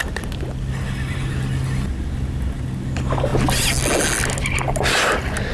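Spinning fishing reel handled close up: one sharp click just after the start, then two bursts of rustling in the second half.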